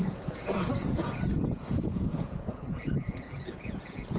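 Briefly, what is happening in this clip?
Wind buffeting the microphone on a small open boat at sea: an irregular, gusty low rumble.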